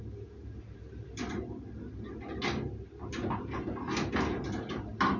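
Glass canning jars being lifted out of a water-bath canner of very hot water with a metal jar lifter: a string of clinks, knocks and splashes over a steady low rumble.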